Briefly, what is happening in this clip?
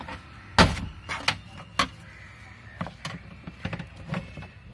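Mahindra Scorpio's plastic door trim panel being worked off its clips by hand: a string of irregular sharp plastic clicks and knocks.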